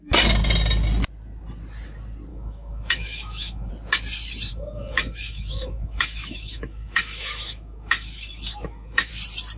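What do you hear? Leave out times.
Sharpening stone drawn in short strokes along the edge of a steel sword blade, each stroke a brief scrape of stone on steel.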